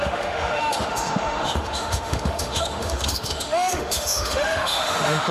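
Live basketball game sounds: the ball bouncing on the hardwood court, sneakers squeaking, and a few brief shouts from the players.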